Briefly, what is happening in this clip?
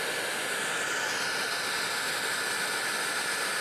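Panasonic EH-NA94 Nanocare hair dryer running.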